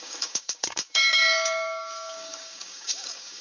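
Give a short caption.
Metal tools and parts clinking and clanking as a Honda Super Cub's rear wheel is unbolted and pulled out.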